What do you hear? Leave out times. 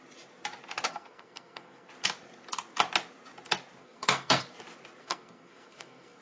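Irregular sharp clicks and taps of a screwdriver and screws against the plastic underside of a ThinkPad laptop as it is screwed back together.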